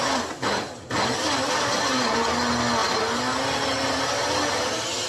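Small single-serve blender motor running on frozen fruit and greens, its pitch wavering under the load. It cuts out briefly about half a second in, starts again, and winds down near the end.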